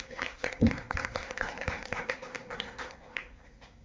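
Small audience applauding by hand, the claps thinning out and stopping near the end, with one louder thump about a second in.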